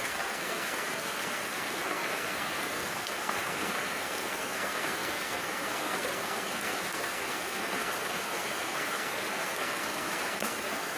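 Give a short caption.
Steady rush of running water, like a stream, with two brief dropouts and a few faint knocks.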